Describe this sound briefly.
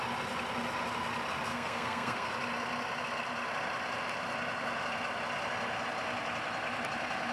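Diesel locomotive idling, a steady engine drone with a low hum.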